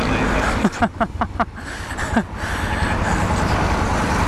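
Motorcycle engine running steadily, growing louder and denser from about three seconds in. A quick run of short falling chirps comes about a second in.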